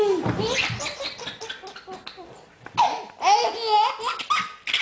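Baby laughing in fits of belly laughter, with a lull about one and a half seconds in before a second loud bout of laughter.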